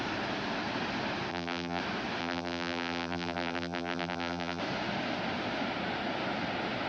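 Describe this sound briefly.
Small waterfall spilling over a rock ledge: a steady rush of falling water.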